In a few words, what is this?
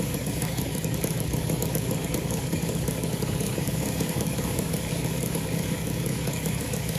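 dragster engine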